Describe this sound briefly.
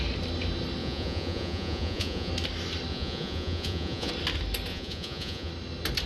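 Boston Dynamics SpotMini quadruped robots walking and working a door. Their electric joint motors whir steadily under a busy clatter of clicks and taps from feet and joints.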